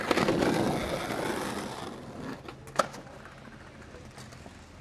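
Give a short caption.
Skateboard wheels rolling on concrete, with sharp clacks of the board hitting the ground.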